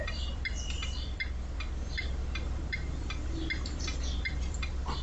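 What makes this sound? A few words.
turn signal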